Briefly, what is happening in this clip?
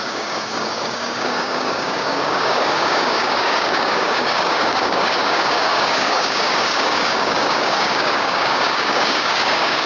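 Wind noise rushing over a helmet-mounted camera on a moving Kawasaki ZX-6R motorcycle, with the bike's inline-four engine faint beneath.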